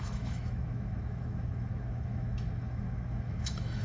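Steady low background hum, with a faint click near the end.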